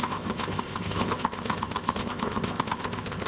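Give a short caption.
Gardena push leaf collector rolling over a lawn, its wheel-driven brush roller spinning with a fast, steady rattle as it sweeps wet leaves into the basket.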